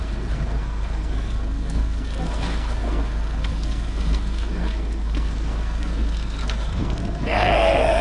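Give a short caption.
Wind buffeting the microphone and sea noise around a small boat, a steady low rumble.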